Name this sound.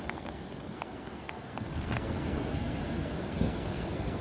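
ocean waves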